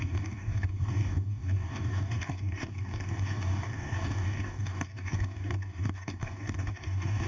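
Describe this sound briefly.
Wind rumbling over an action-camera microphone as a mountain bike rides a dirt trail, with rattles and knocks from the bike over bumps.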